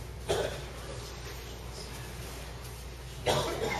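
Two coughs, about three seconds apart, over a steady low room hum.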